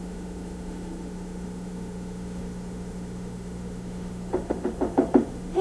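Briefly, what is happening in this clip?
Steady electrical hum.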